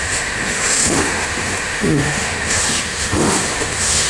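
Small kitchen knife cutting partway into small cucumbers held in the hand: a few short, soft cuts spaced about a second apart.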